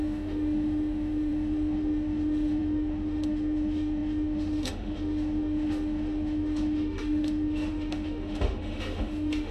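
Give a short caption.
Bus cabin: a steady low engine rumble under a constant hum.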